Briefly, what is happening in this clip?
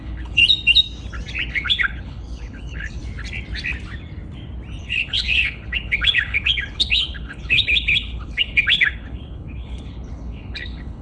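Caged red-whiskered bulbuls singing.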